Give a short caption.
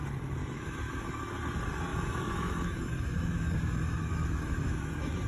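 Honda Fourtrax 300 ATV engine running steadily, its pitch shifting a little now and then.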